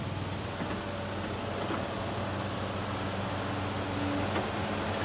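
Tracked hydraulic excavator's diesel engine running steadily as the machine lifts, swings and dumps a bucket of earth, with a few light knocks.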